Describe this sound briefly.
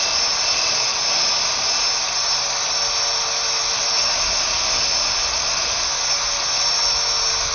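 Corded electric drill running steadily with a high whine while the cut end of a garage door spring is held against the spinning bit to grind off its sharp edges.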